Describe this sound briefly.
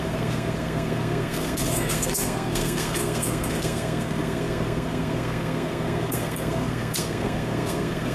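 Close-up eating sounds: noodles slurped and chewed, with metal forks clicking and scraping against bowls, one clink ringing briefly.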